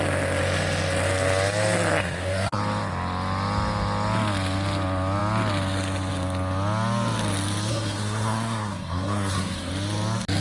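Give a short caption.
Brush cutter engine running as it mows tall grass, its pitch rising and falling with the throttle.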